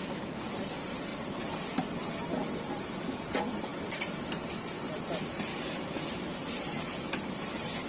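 Chicken curry sizzling in a large iron kadai as a long metal spatula stirs it, scraping and knocking against the pan a few times over a steady rushing sizzle.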